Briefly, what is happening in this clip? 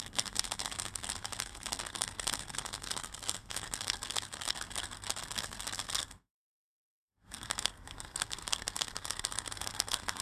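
Valk 3 speedcube being turned rapidly, its layers clicking in fast runs, in three takes with short breaks between.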